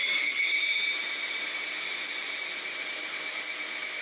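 Bauer handheld electric drain cleaner's motor and cable drum running in reverse, retracting the spring cable into the tool. It makes a steady high-pitched whine.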